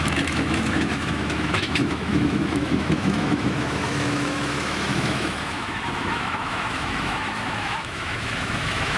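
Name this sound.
car engine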